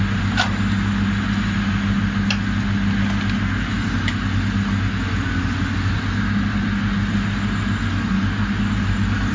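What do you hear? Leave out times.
Diesel engine of a demolition excavator running steadily while its hydraulic grapple works, with a few sharp knocks from the wreckage and a faint wavering high whine.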